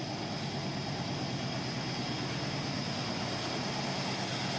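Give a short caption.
Twin WDM-3A diesel-electric locomotives approaching at speed, their engines growing steadily from faint to loud as the train nears.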